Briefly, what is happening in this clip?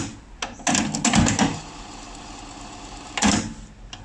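Technics RS-TR252 cassette deck's transport mechanism clicking and clunking in about six groups as its buttons are pressed, stopping the tape and switching the play direction.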